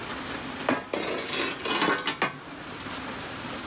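Cast iron wood stove parts clanking as they are handled: a sharp knock about a second in, then a few more knocks and clinks over the next second and a half.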